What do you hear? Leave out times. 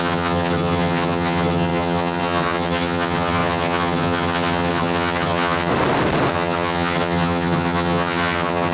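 Light aircraft engine droning steadily in cruise, with wind rushing over the microphone.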